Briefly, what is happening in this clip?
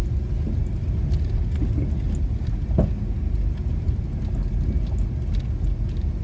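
A car driving slowly on a gravel road, heard from inside the cabin: a steady low rumble of tyres and engine, with scattered ticks of loose stones under the tyres.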